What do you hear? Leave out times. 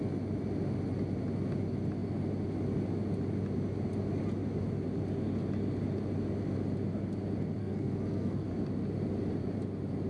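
Steady cabin drone of an ATR 72-600's Pratt & Whitney PW127 turboprop engines and six-blade propellers in flight, heard inside the cabin by the window: a loud, steady low hum over an even rushing noise.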